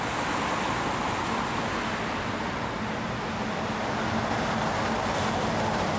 Chau. de Vilvorde, Bruxelles, Belgique - Devant le canal...
Devant le canal avec les voitures.
Brussel-Hoofdstad - Bruxelles-Capitale, Région de Bruxelles-Capitale - Brussels Hoofdstedelijk Gewest, België / Belgique / Belgien, 30 June 2022, 07:45